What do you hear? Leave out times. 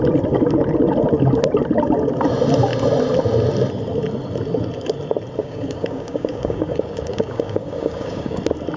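Underwater sound picked up by a camera in the sea: a steady bubbling, gurgling rush of water with scattered sharp clicks.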